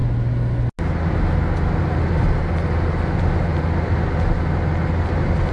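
Steady low rumble of a car's engine and tyres heard from inside the cabin while driving, with the sound cutting out for an instant about half a second in.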